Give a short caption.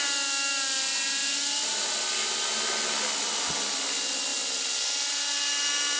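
Align T-Rex 600 Nitro RC helicopter in flight, its two-stroke glow engine and rotor running steadily, the pitch sliding up and down as it manoeuvres.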